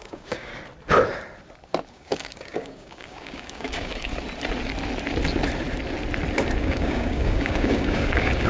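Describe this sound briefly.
E-mountain bike riding down a dirt forest trail.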